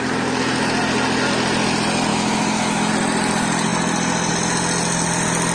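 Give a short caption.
Massey Ferguson 9500 tractor's diesel engine running loud and steady.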